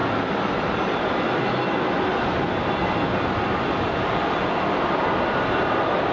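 Steady jet noise from a taxiing Embraer 175 regional jet, its twin General Electric CF34 turbofans running at low power.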